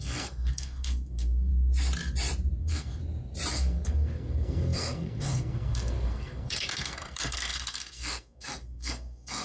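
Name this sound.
spray can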